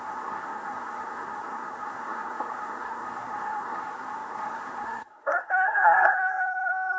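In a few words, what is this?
rooster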